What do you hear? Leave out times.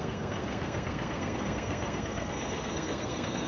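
Steady engine drone with a constant high-pitched whine over it, unbroken throughout.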